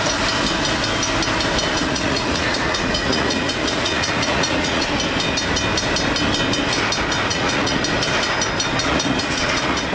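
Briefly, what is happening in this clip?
Double-stack intermodal container cars of a long freight train rolling past, their steel wheels clicking over the rails with a steady rumble and rattle.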